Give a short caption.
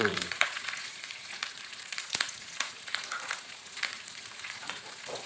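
Cooked rice, onions and salted fish sizzling in hot oil in a frying pan, a steady hiss with scattered small pops and crackles.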